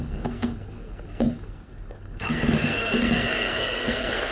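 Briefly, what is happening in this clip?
A few sharp knocks and clicks of kitchenware being handled.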